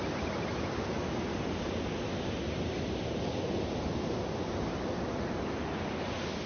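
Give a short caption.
Ocean surf.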